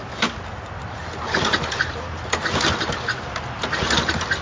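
Toro Recycler lawn mower's 6.5 hp engine being pull-started for a test run after a spark plug thread repair: a sharp click about half a second in, then the recoil starter cranking the engine in a quick, uneven rattle from about one and a half seconds in.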